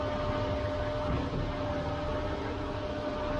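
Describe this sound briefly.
Ready-mix concrete mixer truck's diesel engine running steadily with its drum turning as it discharges concrete down the chute, a steady whine over the engine.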